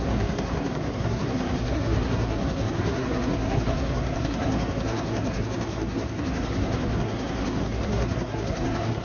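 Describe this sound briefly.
Bell UH-1B Huey helicopter heard from inside the cabin during takeoff and climb-out: its Lycoming T53 turboshaft and main rotor running loud and steady.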